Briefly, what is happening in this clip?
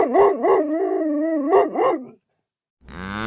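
Cows mooing.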